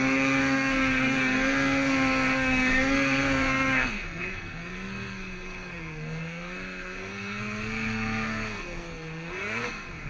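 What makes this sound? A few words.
snowmobile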